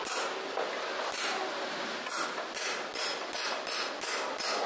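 Hammer driving a caulking chisel into the poured lead joint of a cast-iron soil pipe hub: quick taps, a few scattered strikes and then, from about halfway, a steady run of about three a second. The lead is being caulked tight so the joint will not leak.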